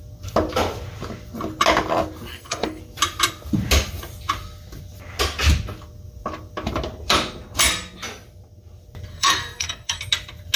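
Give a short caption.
Metal clinks and knocks from fitting a front axle shaft into a Ford Focus transaxle and handling its bracket and hand tools.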